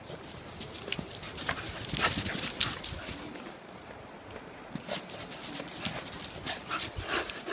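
An English bull terrier puppy and a Boston terrier playing in snow make dog noises and scuffling sounds. They come in two bouts of about three seconds each, the first just after the start and the second about four and a half seconds in.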